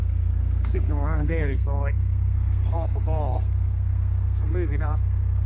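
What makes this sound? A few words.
freight train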